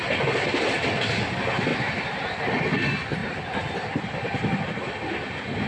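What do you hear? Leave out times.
Amrit Bharat Express passenger coach running at high speed, heard from the coach window: a steady rush of wheel and air noise, with wheels clicking and knocking over rail joints throughout.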